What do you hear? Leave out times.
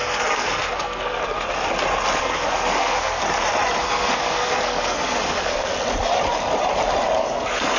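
Small-scale RC off-road truck's electric motor and plastic gearbox whining and grinding as it drives, with many small clicks and crackles over the top.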